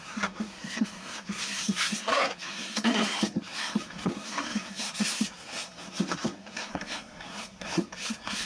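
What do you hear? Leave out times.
Gloved hands rubbing and pressing a vinyl decal down onto a model airplane's plastic-film-covered fuselage: soft, irregular rubbing strokes with small taps and crinkles.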